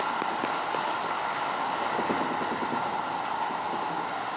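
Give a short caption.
Tokyo Metro Tōzai Line subway train running, a steady rushing noise heard from inside the car.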